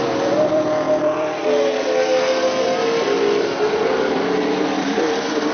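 Race truck engines running laps on an oval track: a steady drone whose pitch shifts up and down every second or two.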